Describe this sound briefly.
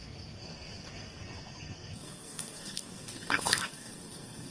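Two brief faint calls over a quiet outdoor background.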